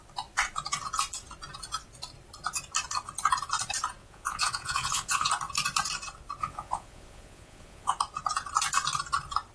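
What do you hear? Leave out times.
Soft typing on a laptop keyboard: runs of rapid key clicks broken by short pauses.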